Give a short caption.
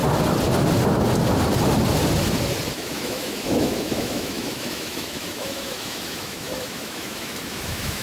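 Steady rain in a thunderstorm.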